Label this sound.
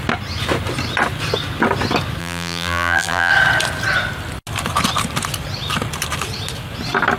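rooster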